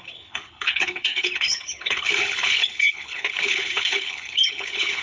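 Water from a hand pump gushing and splashing into a metal pan of goat tripe being washed, with sharp metallic clinks mixed in. The splashing starts about half a second in.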